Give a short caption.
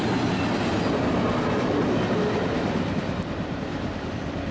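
CSX intermodal freight train's well cars rolling past at speed: a steady rumble and clatter of wheels on rail, with faint steady high squeal tones.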